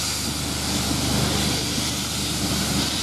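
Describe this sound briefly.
Steam hissing steadily from around the coaches of a steam-hauled heritage train as it moves slowly past, over a low constant rumble.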